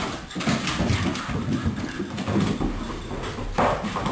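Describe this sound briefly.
Two puppies running and scrabbling across a wooden floor, their paws and claws clattering in quick, irregular knocks.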